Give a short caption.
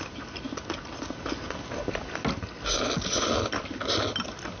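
Close-up eating sounds: several loud slurps of noodles, with chewing and a few sharp clicks and crunches in between.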